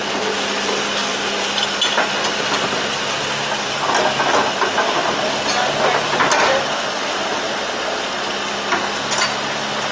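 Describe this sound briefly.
Narrowboat's diesel engine running steadily at low revs with a low hum, and a few short knocks and clicks scattered through.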